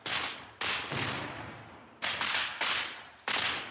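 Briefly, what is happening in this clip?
Battle gunfire.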